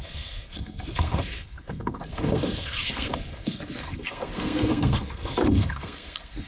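Magnet-fishing rope being hauled hand over hand into a plastic kayak, with rubbing, rustling and irregular knocks against the hull and paddle. One louder thump near the end.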